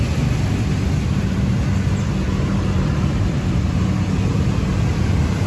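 Hyosung GT650R's 647 cc V-twin engine idling steadily, a low even rumble.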